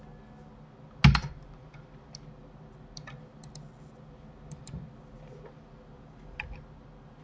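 Sparse computer keyboard key presses and mouse clicks, about a dozen scattered clicks with one louder knock about one and a half seconds in, over a faint steady hum.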